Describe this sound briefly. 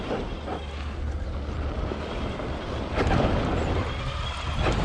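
Low, steady rumble of a 1/10 scale RC crawler climbing a dirt hill under power, heard from a camera mounted on the truck.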